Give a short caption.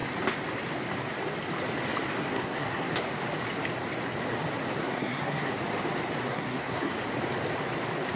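Shallow rocky forest stream rushing steadily over a small cascade. Now and then there is a faint sharp knock or splash as someone wades upstream through the water over the stones.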